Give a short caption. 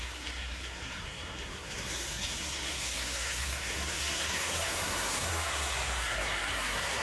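Street traffic on a wet road: a car passing.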